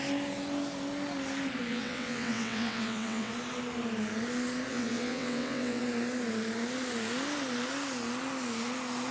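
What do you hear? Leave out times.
Pro Stock pulling tractor's turbo-diesel engine under full load during a pull.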